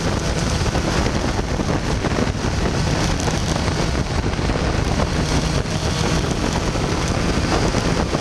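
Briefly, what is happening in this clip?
Sport motorcycle cruising at highway speed: a steady rush of wind over the camera microphone with the engine's drone beneath it.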